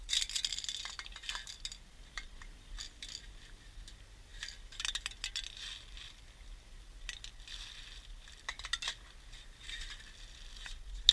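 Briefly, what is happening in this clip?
Metal aerosol spray-paint cans clinking and knocking against each other as they are rummaged through and picked out of a bag, with crinkling of a plastic bag. The clinks come in irregular bunches.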